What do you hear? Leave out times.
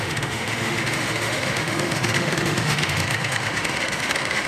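Two prewar American Flyer O-gauge electric locomotives pulling tinplate passenger cars on three-rail track.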